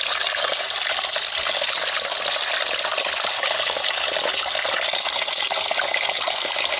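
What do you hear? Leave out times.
Water gushing from the outlet valve of an IBC water tank into a shallow metal pan as the pan fills, a steady splashing pour.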